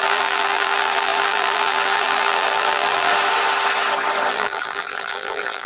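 Metal lathe running with a strip of abrasive cloth held against the spinning shaft of a flour-mill stone wheel, a steady abrasive hiss over the lathe's hum as the bearing seat is polished. The hiss drops away about four seconds in, leaving the lathe running more quietly.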